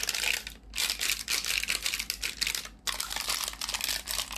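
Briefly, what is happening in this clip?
Crinkling and crackling of plastic packaging being handled, in three bursts of dense rapid clicks with short breaks between them.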